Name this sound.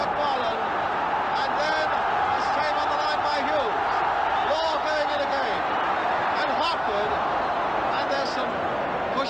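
crowd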